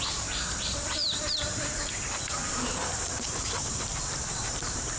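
Outdoor forest ambience: insects droning steadily at a high pitch, with a bird's repeated short falling chirps in the first second or two. A few light clicks of a spoon against the metal pan come later.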